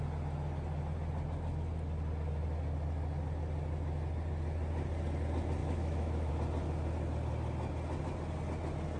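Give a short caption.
Peterbilt semi truck's diesel engine idling steadily.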